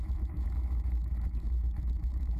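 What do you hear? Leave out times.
Mountain bike rolling fast over dirt singletrack, heard through a rider-mounted camera as a loud, steady low rumble of wind and trail vibration, with a few faint knocks from bumps.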